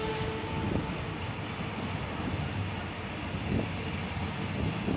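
Passenger train running, heard from a carriage window: a steady rumble of wheels on the track mixed with wind noise, with a few louder knocks in the second half.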